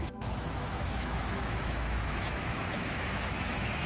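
Steady wash of surf breaking on a sandy beach, with a strong low rumble underneath. The sound drops out for a moment just after the start.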